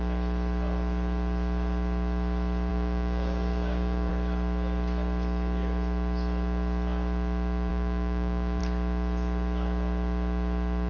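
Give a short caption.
Steady electrical mains hum on the recording, loud and unchanging, with a faint distant voice under it: an audience member asking a question away from the microphone.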